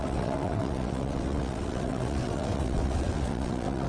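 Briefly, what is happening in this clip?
Tunnel boring machine's cutterhead grinding through the rock face at breakthrough: a steady, loud, low mechanical noise.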